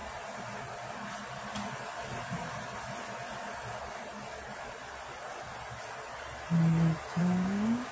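Steady low hiss with a few faint taps from handling a nail-stamping plate, scraper card and jelly stamper. Near the end a voice hums twice, like "mm, mm-hm", the second hum rising in pitch.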